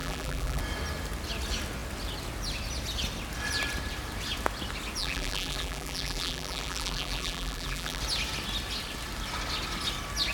Alexandrinenstraße, Berlin, Germany - Backyard in rain with sparrows and building work
There is a small sand pit for children in this secluded spot with one wooden bench to sit on. If one does you are facing an apartment block that is being renovated. It is covered with white sheets that flap silently when there's a breeze. Occasionally distance sounds of dropping material can be heard. The rain increases but the chattering sparrows pay it no attention.